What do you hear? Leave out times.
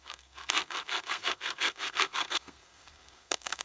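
A small handsaw cutting into a log with quick strokes.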